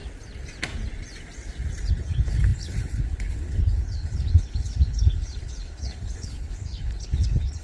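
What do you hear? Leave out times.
Wind buffeting the microphone in gusts, with a songbird singing quick trilled phrases of repeated high notes several times.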